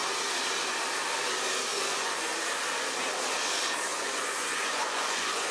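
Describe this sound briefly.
Chaoba 2000-watt hair dryer running with a steady, loud rush of air.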